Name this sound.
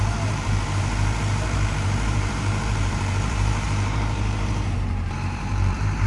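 tractor engine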